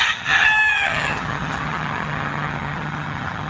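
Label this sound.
rooster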